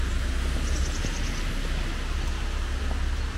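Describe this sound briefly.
Outdoor ambience: a steady low rumble with faint, scattered bird chirps now and then.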